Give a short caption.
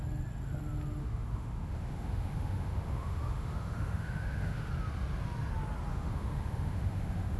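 Emergency-vehicle siren wailing.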